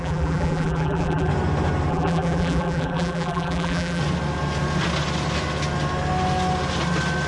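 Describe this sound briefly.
Tractor engine running steadily while a tractor-mounted flail hedge cutter's head spins and chops through an overgrown hedge, a steady whine over a dense crackle of snapping branches.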